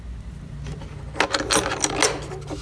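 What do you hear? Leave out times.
Metal hasp latch on a riveted metal equipment case being unfastened and the lid lifted.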